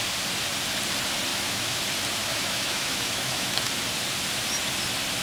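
Tidal water pouring back through river flood gates at high tide, a steady even rush of churning, foaming water as the incoming tide backflows upstream.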